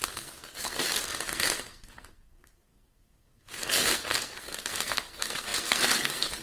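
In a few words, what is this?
paper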